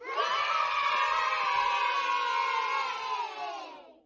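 A crowd of voices cheering and shouting together, fading out in the last second.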